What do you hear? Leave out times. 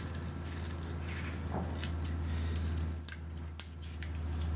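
Light metallic clicks and clinks of a small hose-fed gas camping stove being folded up by hand, its legs and pot supports snapping shut, over a low steady hum.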